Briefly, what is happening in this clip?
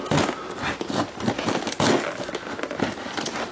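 Tissue paper and cardboard packaging crinkling and rustling as a box is unpacked by hand, with irregular crackles and light knocks throughout.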